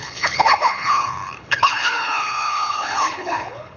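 A one-year-old girl crying: short fussy whimpers in the first second, then one long high cry held for more than a second from about two seconds in.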